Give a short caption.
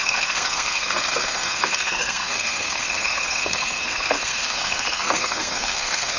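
Pole-mounted vibrating olive harvester running steadily in the tree's branches: a high motor whine over a hiss, sagging briefly in pitch several times as the head works the branches.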